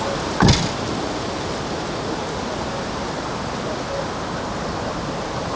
Kapela, Nova Gorica, Slovenija - Zvonenje
Church bell ringing.
Nova Gorica, Slovenia, June 2017